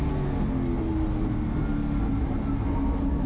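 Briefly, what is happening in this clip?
Holden Commodore race car's engine heard from inside the cockpit, running hard under load.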